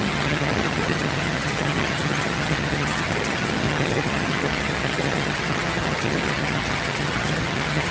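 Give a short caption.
Steady rain sound: an even hiss of falling rain, with low rumbles swelling a few times.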